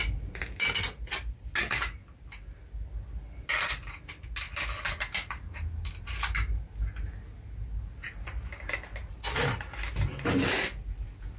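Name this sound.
angle grinder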